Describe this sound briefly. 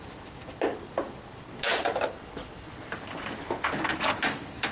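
Irregular sharp clicks and small knocks, about a dozen, from a plastic automotive relay and wire connectors being handled and fitted by hand in a pickup's engine bay.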